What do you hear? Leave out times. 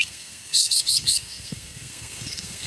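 Flamboyan songbird calling.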